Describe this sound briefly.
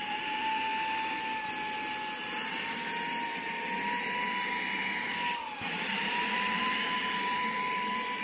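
Saker 3-in-1 cordless mini handheld vacuum with a brushless motor, running with a steady high whine and a rush of air as it sucks debris from the seat crevices of an upholstered recliner. The whine dips in pitch briefly a few times and comes back up.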